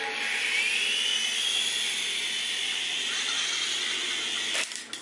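Toy remote-control helicopter's small electric motor and rotors spinning up: a high whine that rises in pitch over the first second and a half, then holds steady. It cuts off about five seconds in, with a couple of clicks.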